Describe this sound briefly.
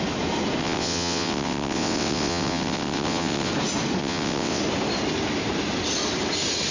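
Freight cars rolling past on the track, a loud, steady rumble of steel wheels on rails with a clickety-clack.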